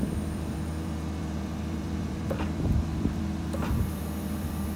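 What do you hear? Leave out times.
Kubota KX71-3 mini excavator's diesel engine running steadily while its hydraulics slew the upper structure and work the boom and bucket, with a few sharp clunks from the working gear.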